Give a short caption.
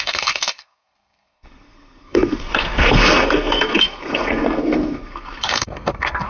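A car tyre rolling over and crushing things in a string of short clips: crunching, cracking and crackling bursts with dead silence between them.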